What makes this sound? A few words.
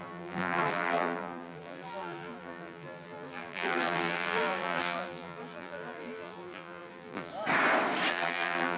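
metal sheets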